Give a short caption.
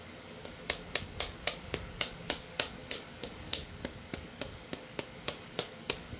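Knapping tool working the edge of a Florida coral arrowhead preform.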